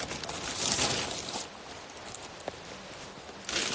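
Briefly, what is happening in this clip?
Clear plastic packaging crinkling and rustling as a shrink-wrapped magazine and skeins of yarn are handled, in two spells.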